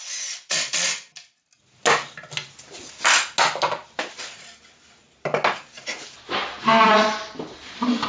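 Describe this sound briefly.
Cherry table frame being handled and turned over on a workbench: several sharp knocks of wood on wood.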